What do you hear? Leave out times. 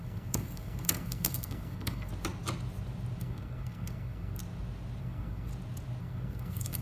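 Scattered light clicks and snips of hands working double-sided tape onto a plastic ruler and cutting it with scissors, over a steady low hum.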